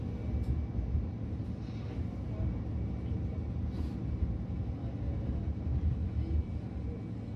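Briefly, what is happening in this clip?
An MTR Light Rail Phase III car running along the track, heard from inside the car. Its steady low rumble carries a faint high whine that fades in and out, and a few light clicks.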